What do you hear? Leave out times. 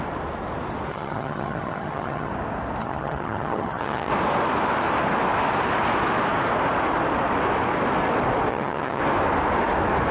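Steady motorway traffic noise: a continuous rush of passing cars and trucks, with no siren.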